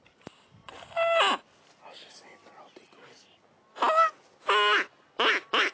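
Quacking from a duck call: one long call that falls in pitch about a second in, then a run of five short, loud quacks in the second half.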